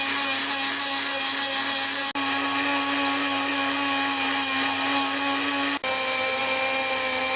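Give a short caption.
Electric countertop blender motor running steadily, emulsifying eggs and oil into mayonnaise: a steady whine with two very brief breaks.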